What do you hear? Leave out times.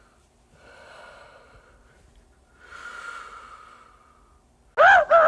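Snoring.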